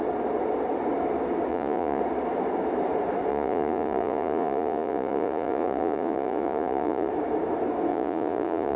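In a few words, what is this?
train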